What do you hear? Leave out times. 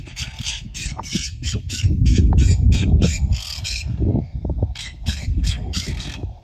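Birds squawking in long runs of rapid, harsh call notes.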